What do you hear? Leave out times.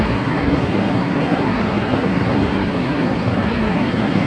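Mobile crane diesel engines running steadily during a two-crane lift.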